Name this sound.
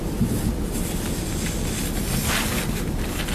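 fabric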